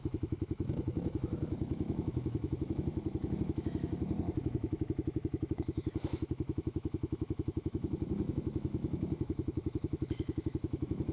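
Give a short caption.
Single-cylinder engine of a Kawasaki KLX250 dual-sport motorcycle idling steadily.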